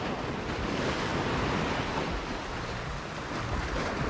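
Ocean surf washing in on the shore: a steady rushing noise that swells slightly about a second in and again near the end.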